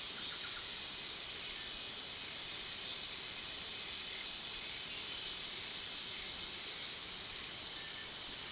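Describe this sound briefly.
Outdoor ambience.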